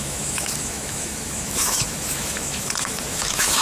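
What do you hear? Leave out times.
A few short, scattered splashes and footfalls of someone wading slowly through shallow river water among stones, over a steady high insect drone.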